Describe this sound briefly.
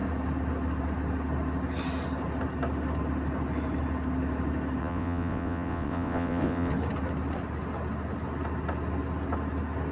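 Steady engine drone and road noise of a moving truck heard from inside the cab, with a thin high-pitched hiss above it.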